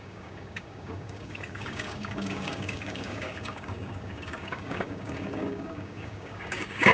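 Hot cooking water poured from a lidded stainless steel pot into a stainless steel sink, draining boiled potatoes; the pouring builds and then tails off. A sharp clank near the end.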